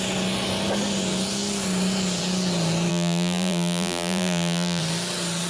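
Diesel pulling tractor at full throttle under load, dragging a weight-transfer sled. It is a loud, steady engine note that wavers slightly in pitch, with a harsh rushing noise over it.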